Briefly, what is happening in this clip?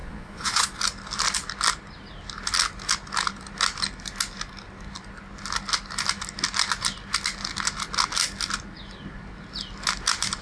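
A 30th Anniversary Rubik's Cube being turned fast in a speedsolve: bursts of rapid plastic clicking and clacking with short pauses between runs of turns. The cube has only a few drops of Silk lube and still turns stiffly.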